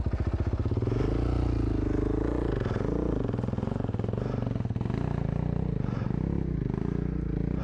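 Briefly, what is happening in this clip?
Motorcycle engine idling with an even thump.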